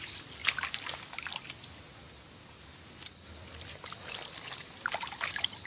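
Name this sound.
insect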